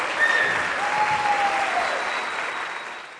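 Audience applauding, with a brief cheer heard over the clapping, fading out about three seconds in.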